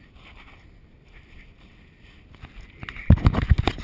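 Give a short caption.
Running footsteps crunching and sliding down loose volcanic scree.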